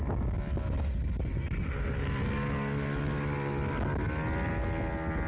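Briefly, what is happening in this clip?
IMR MiniGP 110 minibike engine going past at speed.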